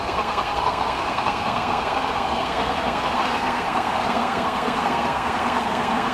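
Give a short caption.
Odakyu Line electric commuter train running past on the tracks.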